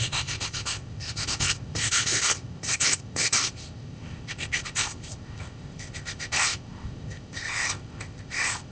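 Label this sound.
nail file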